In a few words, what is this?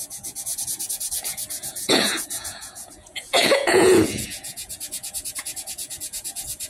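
rubbing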